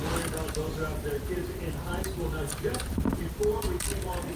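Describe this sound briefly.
Plastic building-brick toy pieces being handled and pressed together as a claw arm is fitted back onto a toy tractor.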